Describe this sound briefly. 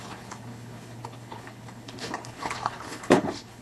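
Bare feet shuffling and pressing an area rug flat over carpet against the base of a bookcase: soft rustles and scuffs with a few dull knocks.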